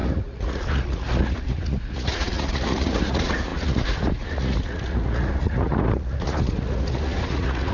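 Wind buffeting the rider's camera microphone at speed on a downhill mountain bike, mixed with tyres running over wet, loose dirt and the bike knocking and rattling over bumps.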